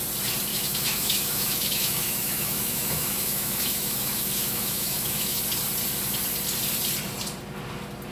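Kitchen sink tap running with splashing as hands are washed under it, the water shutting off about six and a half seconds in.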